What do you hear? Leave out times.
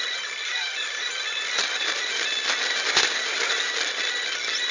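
Small electric car driving on a snowy road, heard from inside the cabin: a steady high-pitched whine with squealing tones.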